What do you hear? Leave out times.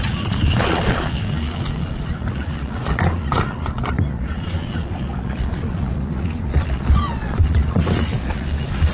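A hooked blue catfish being reeled in and swung aboard a fishing boat.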